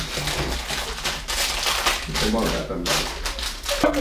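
Low, indistinct voices murmuring, with light rustling and handling noises in the background; no single loud sound stands out.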